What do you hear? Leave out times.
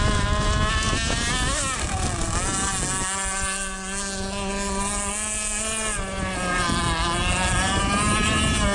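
Seaducer Sport 45 radio-controlled hydroplane's 26cc two-stroke gas engine running out on the water.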